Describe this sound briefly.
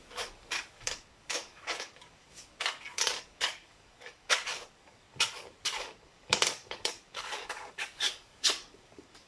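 A kitten playing on a laminate floor.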